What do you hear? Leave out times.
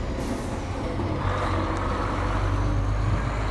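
Engine of a large road vehicle running with a low rumble.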